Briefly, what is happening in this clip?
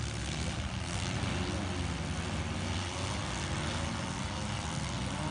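Several four-cylinder demolition-derby cars' engines running and revving together, with occasional crashes of car bodies.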